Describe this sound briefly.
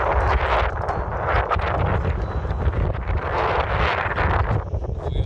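Strong wind buffeting the microphone.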